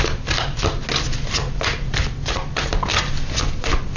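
A deck of tarot cards being shuffled by hand, packets of cards slipping from one hand into the other: a continuous run of quick, papery card clicks, about four a second.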